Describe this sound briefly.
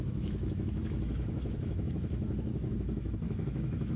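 ATV engine idling steadily, low and even.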